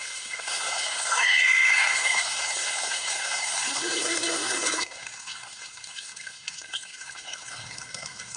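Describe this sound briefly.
Spring water trickling and splashing over rocks.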